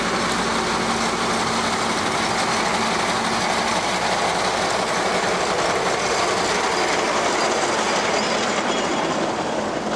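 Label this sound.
cane train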